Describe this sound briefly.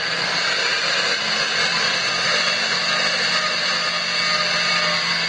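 Klutch 3 x 4 inch benchtop metal-cutting band saw with its 1 1/3 HP motor, running steadily and sawing dry through a 3 x 1.25 inch aluminum bar. The motor and blade make a loud, even whine with steady high tones.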